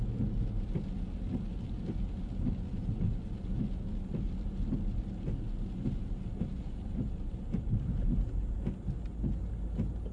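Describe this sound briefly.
Steady low rumble of city street traffic, with engine tones from passing cars coming and going and a few sharp clicks.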